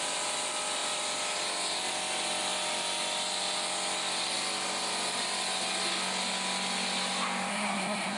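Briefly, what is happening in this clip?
A machine running steadily with a low hum, joined by a hiss that cuts out and comes back several times.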